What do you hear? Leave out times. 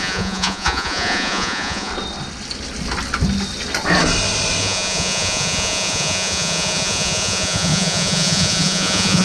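Drilling and chamfering machine running under flooding coolant, the coolant splashing and hissing over the tooling.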